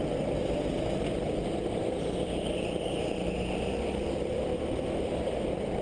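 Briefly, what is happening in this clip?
Rental go-kart engines running hard, the engine pitch rising and falling through the corners, heard close up from the driver's helmet.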